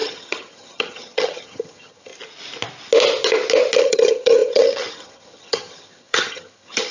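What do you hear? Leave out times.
A small spoon tapping and scraping against a plastic blender jug, knocking out the last of the blended raw lamb into a bowl: a string of sharp taps.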